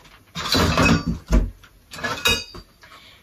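Painted steel tubes of an IKEA Råskog trolley being handled and lifted out of a cardboard box: a few sudden knocks and rustles, with a short metallic clink that rings briefly about two seconds in.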